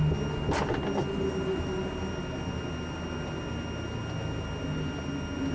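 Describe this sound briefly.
Helicopter turbine engine and rotor running steadily, with a constant high whine over a lower hum.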